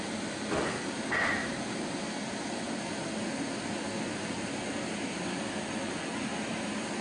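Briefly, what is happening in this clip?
Handheld canister gas torch burning with a steady hiss as its flame heats a coated motorcycle exhaust pipe.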